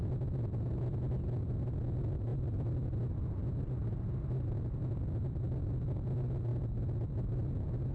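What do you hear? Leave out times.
Steady low rumble at an even level throughout.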